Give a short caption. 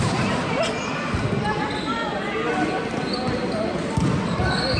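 A volleyball being hit and passed again and again, with sharp slaps and thuds of hands and arms on the ball at irregular intervals. Players' voices and calls sound throughout, echoing in a large hall.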